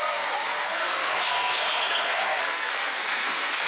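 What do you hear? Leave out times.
Audience applauding and cheering, with scattered whoops over the steady clapping.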